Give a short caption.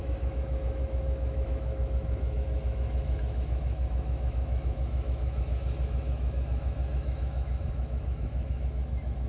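Diesel locomotive Florida Gulf Coast 1835 running with its passenger train, a loud low rumble of engine and wheels.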